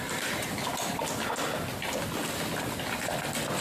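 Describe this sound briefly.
Labrador retrievers licking food out of a small foil tray held in a hand: faint, irregular licking and small clicks.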